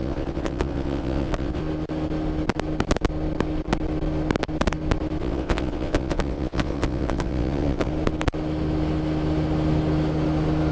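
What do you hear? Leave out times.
Motorcycle engine running at a steady drone while cruising at about 90 km/h.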